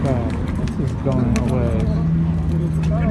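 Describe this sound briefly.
Chatter of people standing in a long sidewalk queue, voices passing by as the recorder walks along the line, over a low steady hum.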